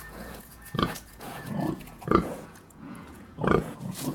Via 1° Maggio, Bernate VA, Italia - Un maiale nero con i suoi sei maialini in atto di allattamento